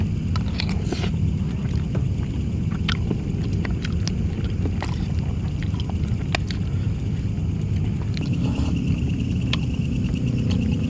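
A metal spoon clicking and scraping against a ceramic plate, a handful of sharp separate clicks, over a steady low rumble. About two-thirds of the way through, a steady high pulsing trill joins in.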